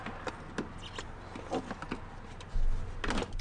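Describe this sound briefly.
Plastic push clips clicking and a plastic splash panel knocking and scraping as it is pried and pulled off by hand.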